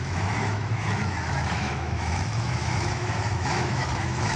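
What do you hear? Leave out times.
Engines of several full-size demolition derby cars running and revving, their pitch rising and falling.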